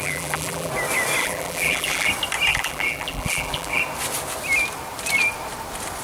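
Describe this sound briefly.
Large cardboard box of a folding table being opened and handled: cardboard rustling and scraping with a few sharp knocks.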